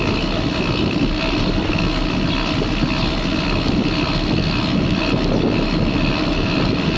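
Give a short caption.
A steady motor drone, as of a vehicle running, with three sharp clicks or knocks scattered through it.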